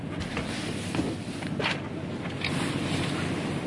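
Wind rumbling on the microphone over the wash of surf, with a few light knocks and rustles as fishing gear and bags are handled by the car.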